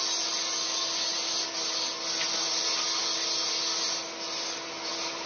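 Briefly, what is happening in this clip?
Stick arc welding on steel window-grille bars.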